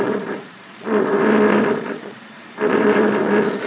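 A steady-pitched humming drone in three bursts of about a second each, with short quiet gaps between them: an unidentified background noise.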